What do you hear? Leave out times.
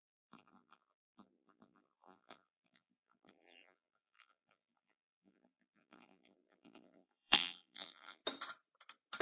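Hand rivet gun setting a blind rivet: light handling clicks.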